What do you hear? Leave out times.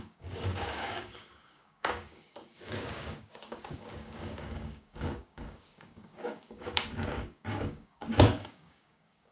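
Irregular scraping and rubbing strokes on the rim of a thick plastic tub as a cutting line is scribed and scored around its top, with a few knocks from handling.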